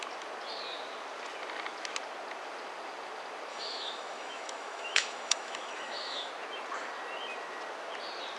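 Wood fire in a metal fire pit crackling, with a few sharp pops, the two loudest close together about five seconds in, over a steady outdoor background hiss. A few short high chirps come in now and then.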